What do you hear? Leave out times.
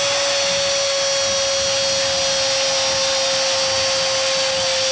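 A football commentator's long held goal cry, one unbroken note lasting the whole stretch and slowly sinking in pitch, over the noise of a celebrating stadium crowd.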